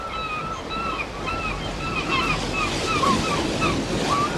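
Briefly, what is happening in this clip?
Sea surf washing onto a beach, with birds calling over it in many quick, short repeated cries.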